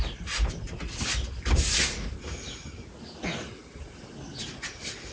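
A dog close by, with scattered knocks and bumps and one short breathy rush about one and a half seconds in.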